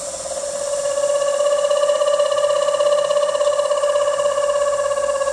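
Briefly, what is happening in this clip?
Recorded eagle call.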